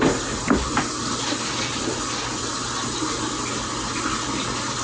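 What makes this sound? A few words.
water tap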